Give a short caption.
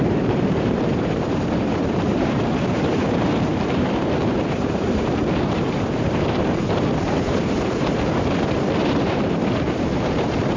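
Wind buffeting the microphone over small waves washing up a sandy beach, a steady rushing noise without a break.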